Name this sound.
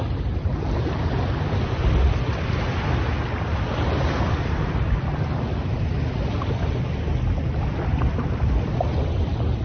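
waves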